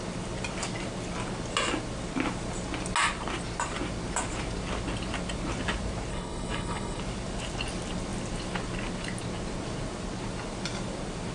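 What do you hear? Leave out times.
Chopsticks clicking against stainless steel bowls and a rice pot during a meal, with chewing in between. The clinks come at scattered moments.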